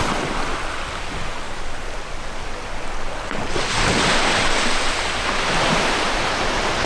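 Small waves washing in on a pebble beach, with the surf swelling and easing off and one wash building a little past the middle. A single sharp click sounds a little before that.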